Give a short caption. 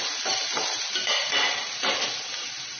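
Diced carrots, beans and onion sizzling in oil in a stainless steel pan, stirred with a perforated metal spatula that scrapes and clinks against the pan again and again over a steady frying hiss.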